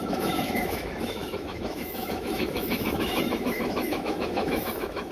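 Steam-hauled passenger train running along the track, heard from on board: a steady rumble of the carriage with the clatter and ticking of its wheels on the rails.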